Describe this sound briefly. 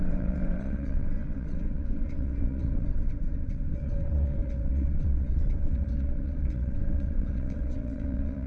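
Subaru Crosstrek driving on a wet dirt track, heard from inside the cabin.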